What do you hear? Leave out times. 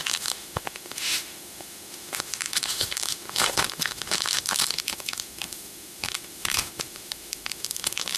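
Foil trading-card pack and its plastic wrapping being torn open and handled.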